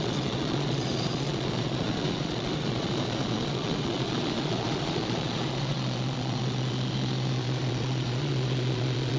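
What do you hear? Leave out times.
Helicopter in flight heard from inside the cabin: a steady low drone over an even rushing hiss.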